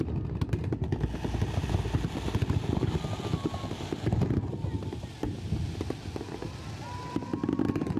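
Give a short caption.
Fireworks going off in quick succession: many sharp bangs and crackles from aerial shells and low fountain shots over a dense deep rumble, with a crackling hiss swelling now and then.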